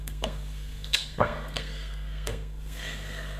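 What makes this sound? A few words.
LEGO bricks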